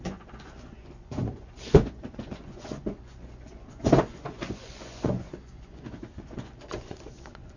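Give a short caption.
Cardboard trading-card hobby boxes being lifted, shuffled and set down on a table, giving a series of separate knocks and thumps.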